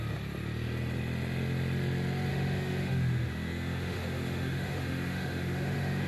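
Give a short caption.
Engine of an off-road vehicle running while riding along.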